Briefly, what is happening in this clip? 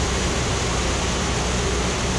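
Combine harvester and unloading augers running close by while filling a grain trailer with corn: a loud, steady rushing noise over a low hum.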